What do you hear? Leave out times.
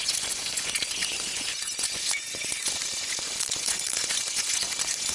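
Fast-forwarded sound of plywood sheets being carried and laid on a wooden floor: a dense, high-pitched run of clicks and clatter over a hiss.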